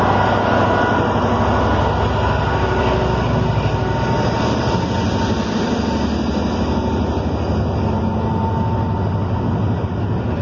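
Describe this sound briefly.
GBRf Class 66 diesel locomotive's two-stroke V12 engine working as the train pulls away past.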